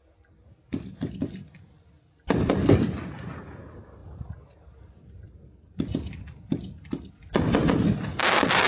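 An 18-shot, 500-gram consumer firework cake firing: sharp launch reports and aerial shell bursts come in clusters. The loudest group is about two and a half seconds in, and a denser run of bursts comes near the end.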